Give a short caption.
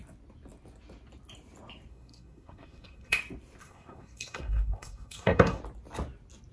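A person chewing and eating food close to the microphone.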